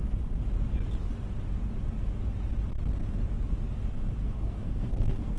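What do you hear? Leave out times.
Mercedes-Benz W126 heard from inside the cabin while driving: a steady low rumble of engine and road noise.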